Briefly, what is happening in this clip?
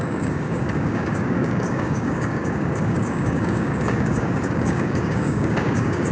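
Potatoes tumbling and rattling along belt conveyors and over a mesh screen, over the steady din of the conveyor machinery, with a faint high whine on top.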